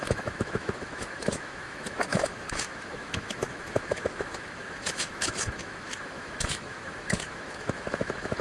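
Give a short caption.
Computer keyboard typing in irregular runs of keystrokes.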